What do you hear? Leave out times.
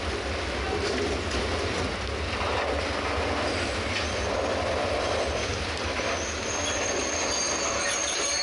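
A train rolling on rails, with scattered wheel knocks over a steady rumble.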